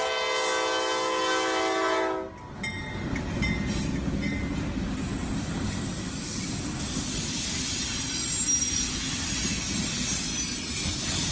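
Nathan K3LA air horn on a Norfolk Southern GE Dash 9 locomotive holding one long blast that stops about two and a half seconds in. Then a string of six GE and EMD diesel locomotives running light passes close by: a heavy rumble of engines and wheels on the rail, with a faint high wheel squeal partway through.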